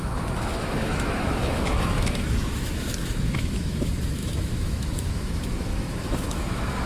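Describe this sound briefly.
Road traffic.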